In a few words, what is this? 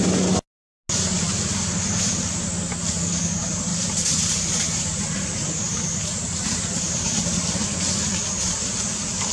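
hum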